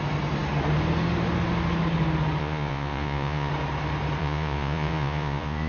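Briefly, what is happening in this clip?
Engine of a Kirow Slag Taurus slag pot carrier running while it manoeuvres, its revs rising and falling.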